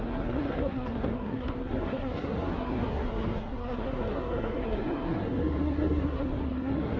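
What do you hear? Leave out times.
Claas Lexion combine harvesters driving past on the road, their diesel engines running loudly and steadily, with the engine note shifting up and down in pitch as the machines go by.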